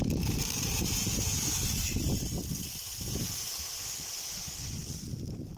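Granular fertilizer pouring in a stream from a tub into the plastic hopper of a hand-held spreader: a steady sandy hiss that fades out near the end as the pour stops.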